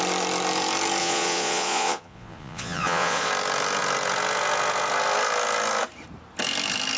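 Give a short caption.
Cordless drill driving screws into wood in three long runs.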